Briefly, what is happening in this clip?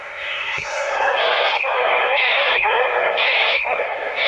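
Radiosonde telemetry on 402.700 MHz heard through a Wouxun KG-UV9D handheld receiver's speaker.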